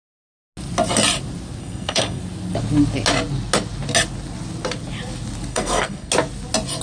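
Metal spatula scraping and clinking against a white-coated frying pan as it stirs sautéing clams with onion and bay leaves, over a low sizzle. It starts about half a second in, with irregular sharp clinks, and stops just before the end.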